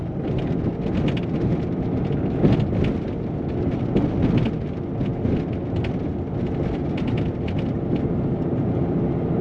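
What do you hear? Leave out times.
Caterpillar diesel engine of a Peterbilt cabover truck running steadily under way.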